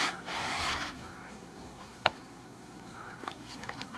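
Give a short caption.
Handling noise.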